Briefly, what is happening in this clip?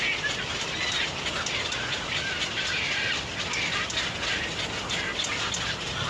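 Birds calling and chirping without a break, a busy chatter of short high calls.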